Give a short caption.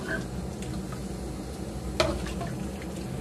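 Coconut milk being scooped out of a rice cooker's inner pot: soft liquid and dripping sounds with a couple of sharp clinks of the utensil against the pot, over a steady low hum.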